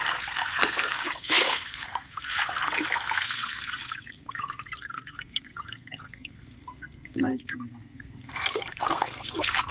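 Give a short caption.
Water sloshing and splashing as a fishing net is worked and hauled through shallow river water.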